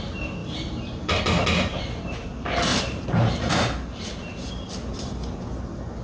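A few short, sharp knocks and scrapes of kitchen work, in a cluster about one and a half seconds in and another two and a half to three and a half seconds in.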